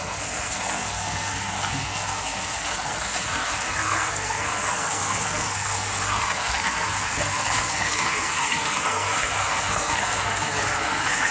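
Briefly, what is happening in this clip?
Ornamental fountain jets splashing into a shallow pool.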